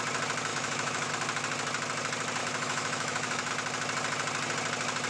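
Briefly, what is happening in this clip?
Single-cylinder diesel engine powering a clay interlocking brick press, running steadily with a fast, even knock.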